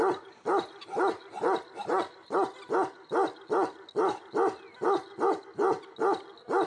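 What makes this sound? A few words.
dog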